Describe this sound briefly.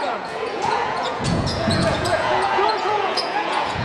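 A basketball being dribbled on a hardwood court, its bounces knocking repeatedly, under the shouts and chatter of spectators and players.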